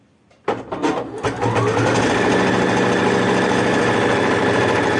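Electric sewing machine starting about half a second in, speeding up with a rising pitch over the next second, then stitching steadily at speed.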